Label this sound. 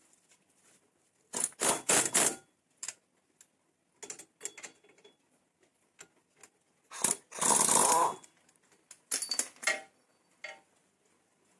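tool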